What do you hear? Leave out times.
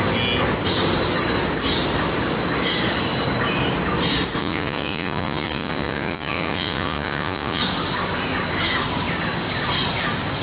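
Insects droning steadily.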